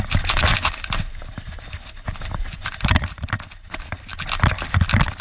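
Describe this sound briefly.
Mountain bike riding fast down a dirt forest trail: tyres rolling over dirt and dead leaves, with frequent clatters and knocks from the bike over bumps.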